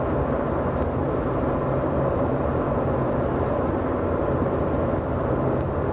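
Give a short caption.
Steady road noise inside the cabin of a 2007 Mazda 2 at speed, a low drone from the left rear tyre. The tyre's feathered tread makes a noise much like a worn rear wheel bearing, but the bearings are fine and the tyre is at fault.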